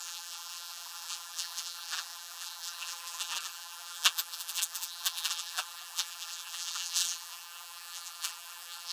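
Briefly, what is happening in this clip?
Rain pattering on the window and feeder.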